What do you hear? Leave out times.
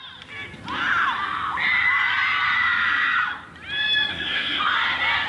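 A girls' soccer team shouting a cheer together in a huddle.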